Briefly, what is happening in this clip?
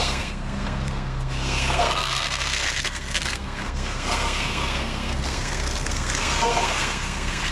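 A hand float scraping over wet concrete in repeated strokes as a fresh sidewalk slab is floated along its edge.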